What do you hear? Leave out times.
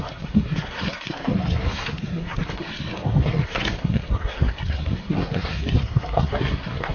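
Paddling a folding touring kayak: water splashing and dripping with the paddle strokes, under a heavy, uneven rumble of wind on the microphone.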